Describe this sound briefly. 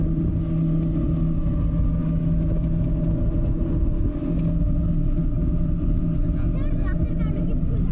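A vehicle's engine running steadily, heard from on board as it drives.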